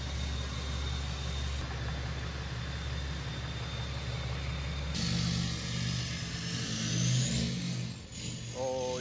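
Cummins inline-six turbo diesel, emissions-deleted and tuned, running loud with a steady high turbo whistle over its low drone. About four and a half seconds in it revs as the truck pulls away, the turbo spooling up in a rising whine, the jet-like sound the delete brings out.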